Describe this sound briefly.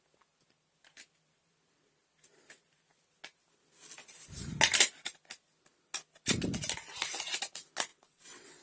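Small plastic clicks as the battery and snap-on back cover go into a keypad mobile phone.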